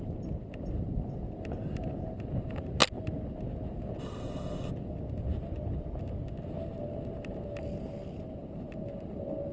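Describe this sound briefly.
A fat bike riding: a steady low rumble of rolling tyres and wind on the microphone, with scattered light clicks.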